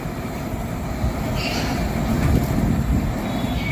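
A steady low rumble with no clear rhythm or pitch.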